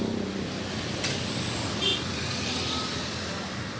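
Yamaha Jupiter Z's single-cylinder four-stroke engine, built to 155 spec, running steadily through a newly fabricated 32 mm exhaust header and racing muffler during its sound check.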